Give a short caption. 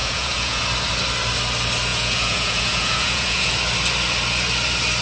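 Tractor-driven Nataraj thresher threshing mung beans: the tractor engine and the machine's spinning drum and fan run in a steady, unbroken drone.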